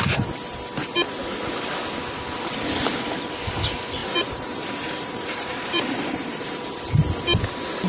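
Steady, high-pitched chorus of insects, with a few faint ticks over it.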